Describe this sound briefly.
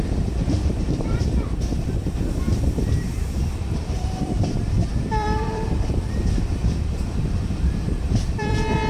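Passenger train running on the rails, heard from an open coach door, with a steady rumble and wheel clatter as it pulls away.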